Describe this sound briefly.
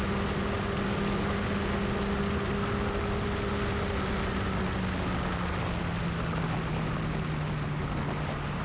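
Motorcycle engine running at a steady pitch.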